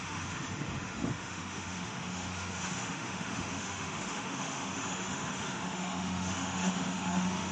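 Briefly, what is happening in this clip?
Kubota combine harvester's diesel engine running steadily under load while it cuts and threshes rice.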